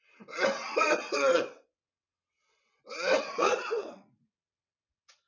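A man's voice making two loud, rasping throat noises, each about a second and a half long, with a short gap between them.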